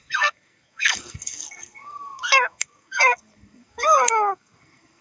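Grey francolin (dakhni teetar) calling: a run of short, nasal notes that fall in pitch, about one a second, with a sharp click about three seconds in.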